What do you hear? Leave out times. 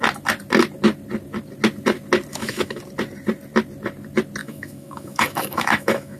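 Chalk and clay being bitten and chewed: a fast run of sharp, crisp crunches in clusters, with short pauses between bites.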